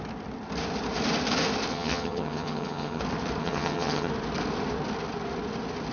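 Heavy rain falling, with many close drop hits ticking on a surface near the microphone. It gets louder about half a second in and then keeps up steadily.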